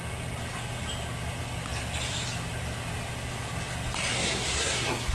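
Steady low mechanical hum, with a rushing hiss joining about four seconds in.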